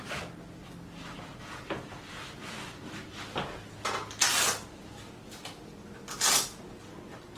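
Hook-and-loop (velcro) straps of a leather sports sandal being handled and fastened, with small rustles and clicks and two loud, short rasping rips about four and six seconds in.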